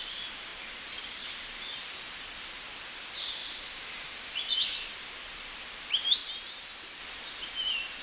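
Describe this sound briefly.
Several woodland songbirds singing and calling at once: many short, high chirps, trills and quick runs of repeated notes that overlap, over a faint steady hiss.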